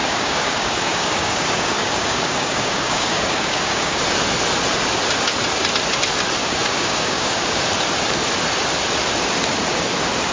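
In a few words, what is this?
stream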